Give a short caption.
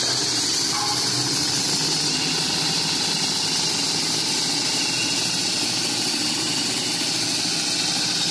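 Semi-automatic plastic-film rewinder running, its rollers spinning as clear film winds from a large roll onto a small one.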